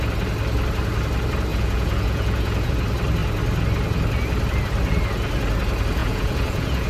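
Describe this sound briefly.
A vehicle engine idling steadily, low and even.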